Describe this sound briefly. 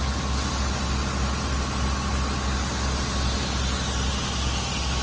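Farm harvest machinery running steadily: a low engine drone.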